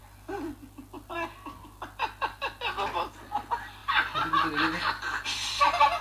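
Laughter in quick repeated pulses, building and getting louder over the last couple of seconds.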